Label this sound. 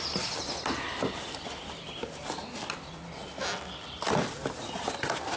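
cardboard box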